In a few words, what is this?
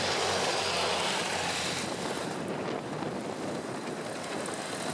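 tracked vehicle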